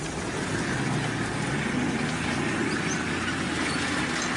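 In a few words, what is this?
vehicle engine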